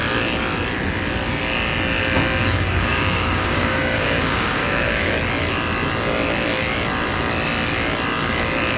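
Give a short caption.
Corded electric dog grooming clippers running steadily with a constant motor hum while shaving a poodle's curly coat.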